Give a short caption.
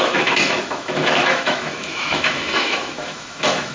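Screws being worked out of an HP Pavilion Power desktop's steel case with a T15 screwdriver and fingers.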